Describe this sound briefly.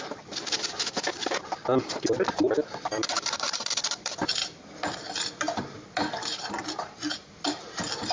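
Orange rind rubbed over the fine side of a metal box grater: a run of short, scratchy rasping strokes, with the odd click of metal against the glass bowl.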